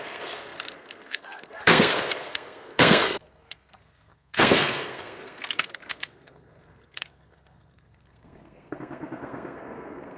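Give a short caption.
Belt-fed machine guns firing short bursts on a firing range.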